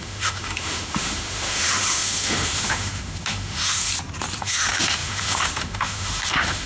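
Pages of a hardcover children's picture book being opened and turned by hand: soft paper rustles and swishes with a few light clicks and taps, the longest swish about two seconds in.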